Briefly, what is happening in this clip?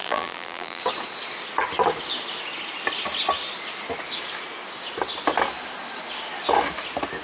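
Dishes and cutlery clinking and tapping lightly at irregular intervals, with faint bird calls in the background.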